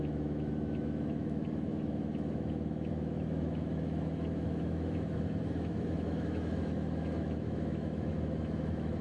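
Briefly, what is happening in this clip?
Vehicle engine running steadily under load with road noise, heard from inside the cabin while climbing a wet road. A faint, regular tick repeats through it.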